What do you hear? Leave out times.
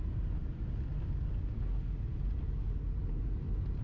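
Inside a car's cabin: a steady low rumble of engine and tyres on a wet road.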